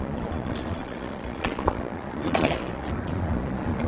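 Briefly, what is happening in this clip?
Wind rumbling on the microphone, with a few light clicks and knocks as a tape measure and a rusty steel plate are handled against the bucket's steel side.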